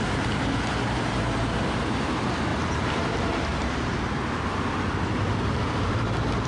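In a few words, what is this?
traffic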